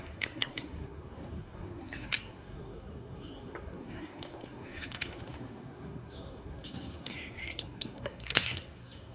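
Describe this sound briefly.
A flat wicker strand being threaded and pulled by hand through the woven arm of a wicker chair: scattered short scratchy rustles and clicks as the strand rubs against the weave.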